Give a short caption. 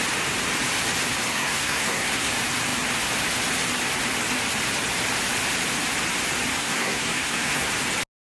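Picanol OmniPlus 800 air-jet weaving looms running together.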